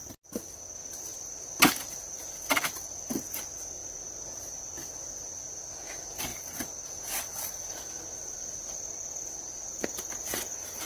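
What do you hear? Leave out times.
Insects trilling steadily at one high pitch.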